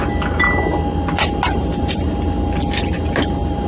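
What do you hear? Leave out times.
Eggs being cracked one after another into a mixing bowl.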